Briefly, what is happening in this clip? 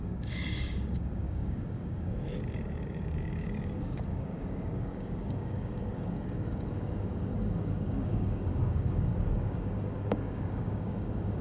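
Steady low rumble of a car's tyres and engine heard from inside the cabin as it drives down a winding road.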